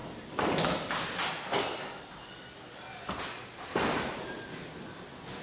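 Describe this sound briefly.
Duckpin bowling alley din.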